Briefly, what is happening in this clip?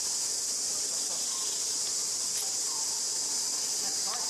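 Insects buzzing in a steady, high-pitched drone, with a few short, faint chirping calls scattered through it.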